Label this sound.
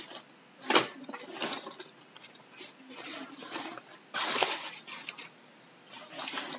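microphone handling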